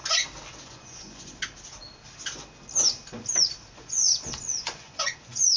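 Wild crimson rosellas giving short, high, squeaky calls, each sweeping quickly down in pitch, about nine in all with several close together in the second half.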